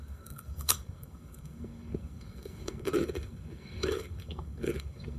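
A red rolled spicy tortilla chip bitten off with one sharp crunch about half a second in, then chewed close to the microphone, crunching roughly once a second.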